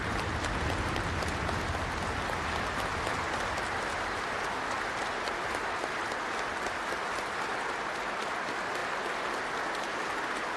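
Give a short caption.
A large assembly applauding.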